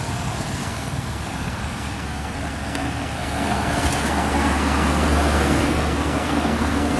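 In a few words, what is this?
motor vehicle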